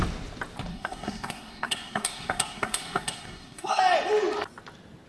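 Table tennis rally: the plastic ball clicks sharply off the paddles and the table in quick succession, about four hits a second for some three seconds. It ends with a player's loud shout, falling in pitch, as the point is won.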